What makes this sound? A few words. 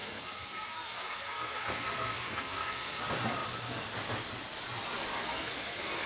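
roller coaster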